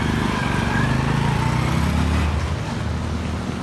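A motor vehicle engine running steadily, a low hum that drops slightly in level just before two and a half seconds in.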